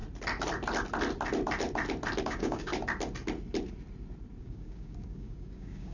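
Small audience applauding: many quick, irregular claps for about four seconds, then stopping, leaving a low steady room hum.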